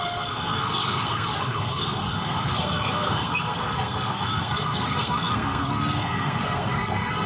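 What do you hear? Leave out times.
Many sirens yelping and wailing at once, overlapping, over the running of a packed crowd of motorcycles.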